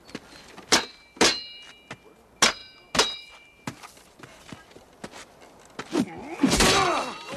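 Sword-fight strikes: four sharp metallic hits in the first half, each leaving a short ringing tone like a clashing blade, then a louder, denser stretch of impacts and sweeping noise from about five and a half seconds in, ending on another ringing strike.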